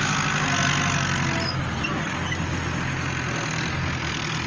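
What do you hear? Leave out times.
Tractor engine running steadily under load as it pulls a furrowing implement through the soil.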